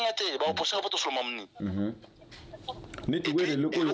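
A man talking, with a short pause a little past halfway before the talk resumes.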